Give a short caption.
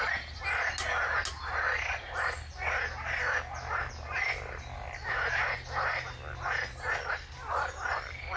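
A chorus of frogs croaking, many calls overlapping in a fast, continuous rattle.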